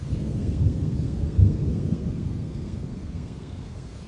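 A roll of thunder: a low rumble swells up about a third of a second in, peaks sharply at about one and a half seconds, then rumbles away over the next two seconds.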